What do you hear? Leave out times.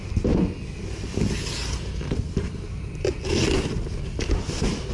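Handling noise of short knocks, clicks and scrapes as a cardboard box is moved about beside a sheet-metal air handler cabinet.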